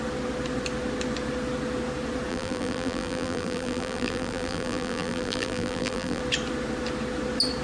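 Square resin diamond-painting drills being pressed onto the canvas with a multi-placer pen: a scattering of light, short clicks, most of them in the second half, over a steady low hum.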